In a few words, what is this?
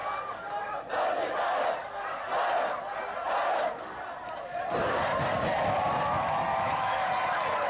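war cry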